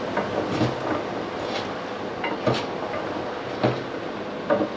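Raw potato sticks coated in spice powder being tossed by hand in a non-stick pan: faint rustling with scattered light clicks, irregular, about one or two a second.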